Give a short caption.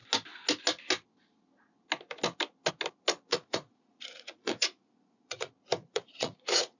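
Small magnetic balls clicking and snapping together as they are placed one after another: sharp, irregular clicks in quick clusters with short pauses between them.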